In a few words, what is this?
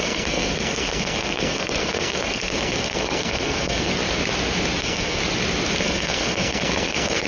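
rain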